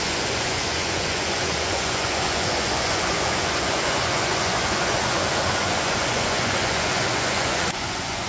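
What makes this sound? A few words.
stream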